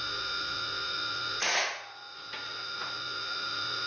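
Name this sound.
air rifle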